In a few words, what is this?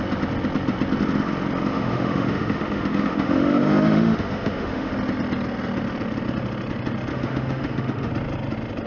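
dirt bike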